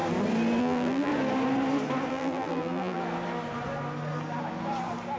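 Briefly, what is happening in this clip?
Rallycross cars racing past, their engines revving hard and changing pitch as they accelerate and shift.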